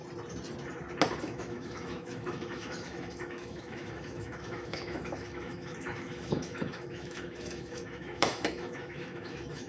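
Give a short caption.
Scattered clinks and taps of utensils and food against a ceramic plate as a sandwich is put together, over a steady background hum.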